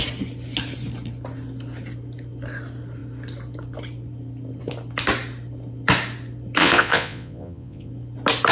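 Close-miked gulps of water swallowed from a plastic bottle: about six loud, sharp gulps in the second half, each fading quickly, with only faint clicks before them. A low steady hum runs underneath.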